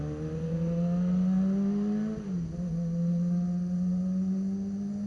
中豐公路, Shitan Township, Miaoli County - motorcycle and bird
Birds sound, Holiday early morning, Very heavy locomotives on this highway, Binaural recordings, Sony PCM D100+ Soundman OKM II
Shitan Township, Miaoli County, Taiwan